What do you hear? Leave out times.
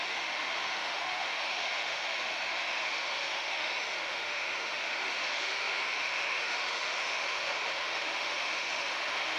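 Airbus A330-243 airliner landing: the steady, loud noise of its Rolls-Royce Trent 772B turbofans on final approach, through touchdown and the rollout along the runway.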